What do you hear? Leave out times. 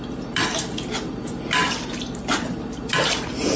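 A dog's muzzle knocking and pushing a stainless-steel dog bowl as it eats.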